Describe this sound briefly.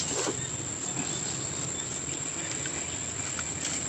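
Insects droning steadily on one high, unbroken tone, with a few faint scattered clicks.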